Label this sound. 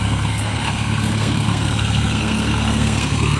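tractor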